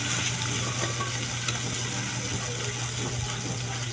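Sautéed mung beans, garlic and onion sizzling steadily in a wok over a wood fire while a metal ladle stirs them, with a faint click or two from the ladle.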